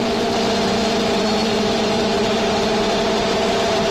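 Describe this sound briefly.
Small drone's electric motors and propellers running steadily in flight, heard up close from a camera mounted on the drone.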